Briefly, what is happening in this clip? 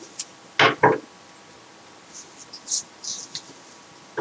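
Bristle hairbrush brushing gel-slicked hair back at the side of the head: a string of short, soft, hissing strokes.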